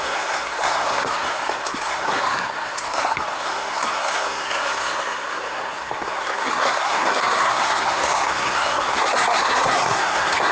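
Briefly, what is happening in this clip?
Whitewater rushing and foaming around a kayak running a river rapid, with short splashes from the paddle and hull.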